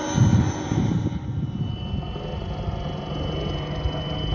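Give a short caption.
Electric motor and propeller of a radio-controlled model Cessna buzzing as it flies.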